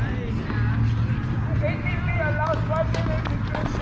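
Tennis ball being hit during a doubles rally on a grass court: three sharp knocks in the second half, the last the loudest, with people talking in the background.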